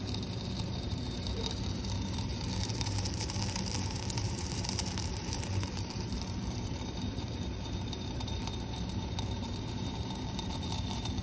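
Sodium chloride solution sizzling and crackling in a glass beaker on a hot plate as the last of the water boils off, with a steady low hum underneath.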